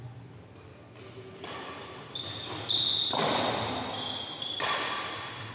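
Badminton rackets striking a shuttlecock in a fast doubles rally: several sharp hits in the second half, the loudest about three seconds in, each ringing briefly in the hall. Shoes squeak on the court in between.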